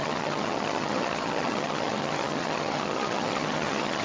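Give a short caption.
Rushing water.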